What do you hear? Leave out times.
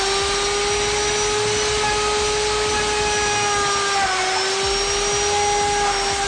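Electric plunge router running flat out with a straight bit cutting a mortise slot in wood.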